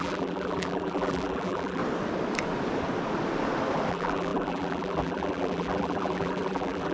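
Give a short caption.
Steady rush of a river's flowing water, with a few faint ticks.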